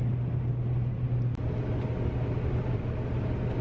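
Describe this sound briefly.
John Deere combine running at harvest, heard from the cab: a loud, steady low hum from the engine and threshing machinery.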